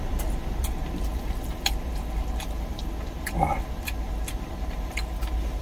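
Low steady rumble of an idling truck engine heard inside the cab, with scattered small clicks of chewing and the spoon, and a short hum from the eater about three and a half seconds in.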